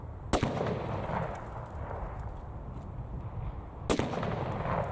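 Two rifle shots about three and a half seconds apart, from a Savage Impulse Elite Precision straight-pull rifle firing .308 Winchester. Each is a sharp crack followed by a short decaying tail.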